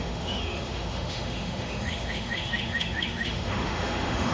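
Songbird singing over a steady low background rumble: a few scattered chirps, then a quick run of about seven repeated notes starting about two seconds in.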